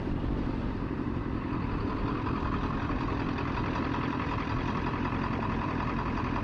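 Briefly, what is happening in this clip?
Yamaha FZ1's inline-four engine running at low speed in slow traffic.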